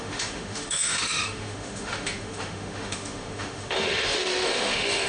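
Eating sounds at a meal: metal chopsticks and spoons clicking and scraping against bowls and plates, with a brief crackle about half a second in and a louder, longer noisy stretch of eating about three and a half seconds in.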